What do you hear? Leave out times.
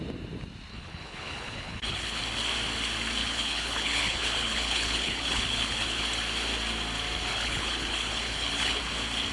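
A small boat's engine running steadily, with a low hum, under wind buffeting the microphone; the sound shifts a few times.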